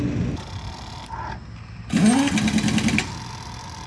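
Motorcycle electric starter cranking for about a second, rising in pitch then holding, and stopping without the engine catching. The rider suspects a burnt dynamo coil that has left the battery uncharged.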